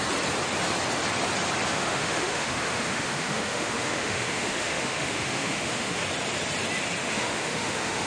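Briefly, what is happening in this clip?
Floodwater rushing steadily over a tank's overflow weir and churning into white water below, an even, unbroken rush of water.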